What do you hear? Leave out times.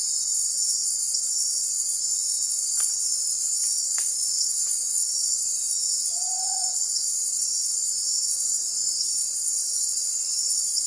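Night insect chorus of crickets and the like: a steady high-pitched drone.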